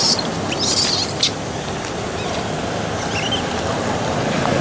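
Steady outdoor background noise, like wind on the microphone, with two short high rustles in the first second and a half and a faint high chirp near the middle.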